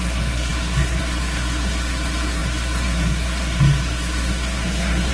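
Steady electrical mains hum, with a few faint low thumps.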